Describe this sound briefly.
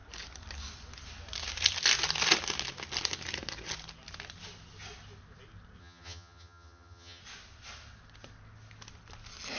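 Topps Tribute baseball card packs being torn open and their wrappers crinkled, in four loud crackling bursts, with quieter rustling of cards being handled in between.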